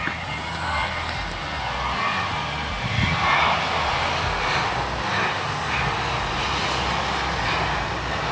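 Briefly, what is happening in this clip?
Passenger jet airliner taking off.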